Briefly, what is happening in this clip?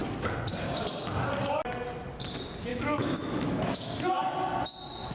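Basketball bouncing on a gym floor as players dribble during a game, with players' indistinct shouts and chatter echoing in a large gym.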